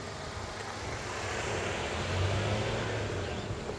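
A motor vehicle passing by: a broad road noise that swells to a peak about halfway through and fades away again.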